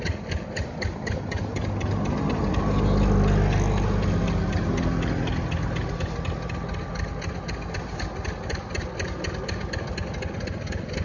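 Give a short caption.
Motor-vehicle traffic on the road.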